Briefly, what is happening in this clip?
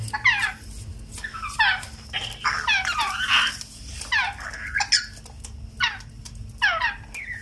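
African grey parrot chicks calling over and over, several birds at once.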